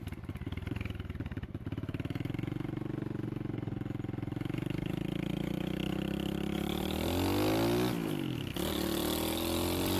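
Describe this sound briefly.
Lifan 125cc pit bike engine being ridden.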